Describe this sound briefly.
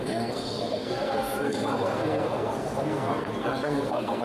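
Basketball being dribbled and bounced on a wooden sports-hall floor during a game, the knocks echoing in the large hall.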